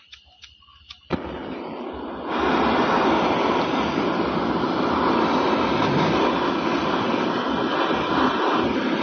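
Handheld butane gas torch: a few small clicks, then it lights about a second in with a steady hiss, and a second later the flame is turned up to a louder, steady rushing burn.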